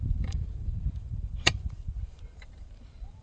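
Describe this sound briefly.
Pickaxe striking hard, stony soil: three sharp blows.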